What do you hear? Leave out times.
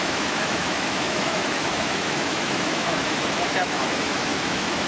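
A three-tiered waterfall and the rapids below it, a steady loud rush of falling water.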